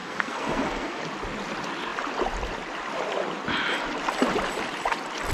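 Shallow river water flowing and rippling steadily, with a brief burst of splashing about four seconds in.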